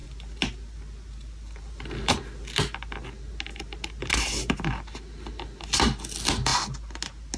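Scattered light clicks and taps with a few brief paper rustles: a large paper sticker being handled, lined up and pressed onto a planner page.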